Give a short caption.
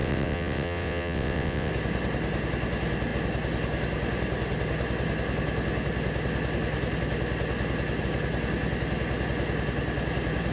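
Engine-driven rice milling machine running steadily at a loud, even level.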